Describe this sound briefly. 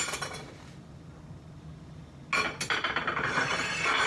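Kitchenware being handled.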